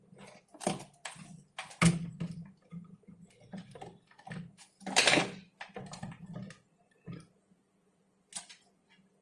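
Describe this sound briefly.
Irregular clicks and knocks of power and SATA cables and plastic connectors being handled and plugged in on a bare PC test bench.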